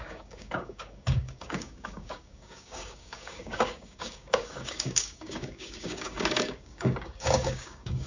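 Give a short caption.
Irregular clicks, taps and light plastic rattles from the opened chassis of a Sony SLV-X312 VCR as it is handled and tilted by hand.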